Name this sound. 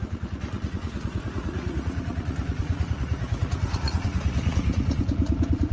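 engine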